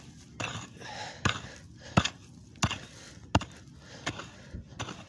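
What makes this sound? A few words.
mattock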